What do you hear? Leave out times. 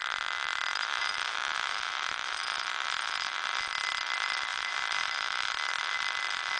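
Steel ball spinning round inside a small glass bowl, a steady rolling whir whose pitch dips and rises slowly. The ball is coasting on its own momentum, with the drive coil's power switched off.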